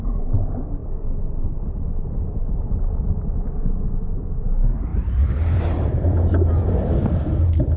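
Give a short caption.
Wind buffeting a GoPro's microphone as the camera whirls around on a cord swung overhead.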